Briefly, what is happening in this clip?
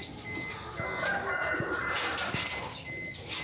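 A flock of pigeons on a corrugated metal roof: bursts of wing flapping and sharp clicks.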